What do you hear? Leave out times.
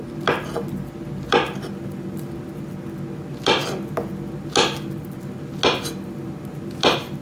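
Kitchen knife slicing a peeled banana on a wooden cutting board.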